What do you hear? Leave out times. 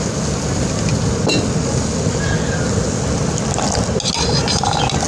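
A pot of water hisses and bubbles on the stove, with a few sharp metallic clinks against the aluminium saucepan.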